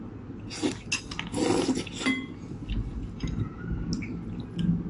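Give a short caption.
Forks and spoons clinking against plates and bowls during a meal, with chewing. The clinks come at irregular moments.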